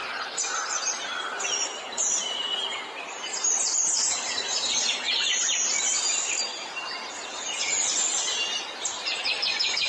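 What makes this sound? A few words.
bird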